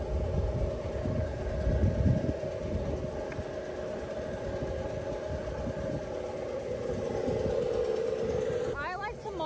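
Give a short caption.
Steady drone of grain-loading machinery.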